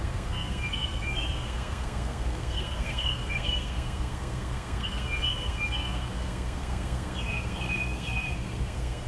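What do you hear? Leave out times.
Mockingbird singing.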